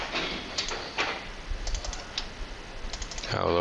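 A few faint, scattered clicks from computer input, a quick cluster of them about two seconds in. A man's voice starts speaking near the end.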